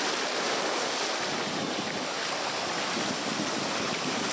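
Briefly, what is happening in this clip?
Ocean surf: waves breaking and washing over the shallows in a steady, continuous rush.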